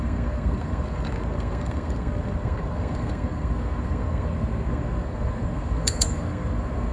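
Dog-training clicker giving a quick, sharp double click about five and a half seconds in, marking the moment the dog looks away from the forbidden treat. A steady low background rumble runs underneath.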